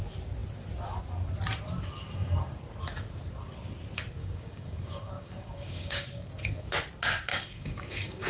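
Small plastic parts of an Asus Z008D phone clicking and snapping as they are pried apart and handled with a metal pry tool. Faint scattered clicks at first, then a quick run of about six sharp clicks in the second half.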